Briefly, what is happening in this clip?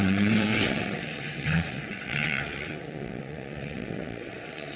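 A vehicle engine revs up.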